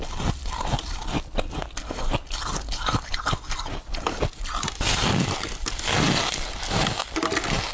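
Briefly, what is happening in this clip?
Chunks of freezer frost being bitten and chewed close to the microphone: a dense run of squeaky, crackling crunches that goes on almost without a break.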